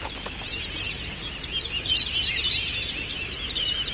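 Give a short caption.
A flock of azure-winged magpies giving a continuous chorus of rapid chattering alarm calls, several birds at once, raised against a snake climbing toward their nests.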